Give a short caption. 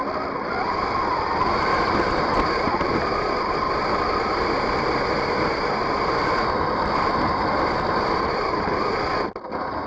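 A 1/16 scale radio-control tank's drivetrain running as it drives on a dirt trail: electric drive motors and gear trains whining steadily, heard close up from a camera mounted on the hull.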